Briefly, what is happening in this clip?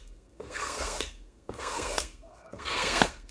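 Trading-card box packaging being torn open: tearing and crinkling in repeated short bursts.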